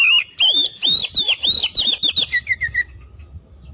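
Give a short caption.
Oriental magpie-robin (kacer) singing hard.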